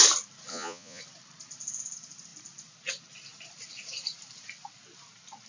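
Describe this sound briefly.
Long-tailed macaques shifting about on dry leaf litter: scattered crunching rustles and sharp clicks.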